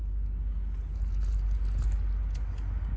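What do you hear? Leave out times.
A car passes close by.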